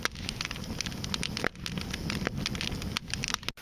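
An open fire crackling, with irregular sharp pops over the low rumble of the flames; the sound cuts off suddenly near the end.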